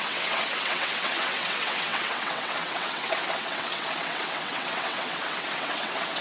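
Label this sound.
rain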